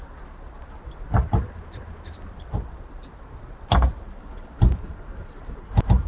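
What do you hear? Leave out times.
Great spotted woodpecker pecking at peanut butter in a small wooden feeder: irregular sharp knocks, about eight, some in quick pairs.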